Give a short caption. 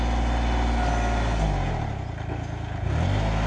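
Kubota L-series tractor's diesel engine running steadily while its front loader pushes brush.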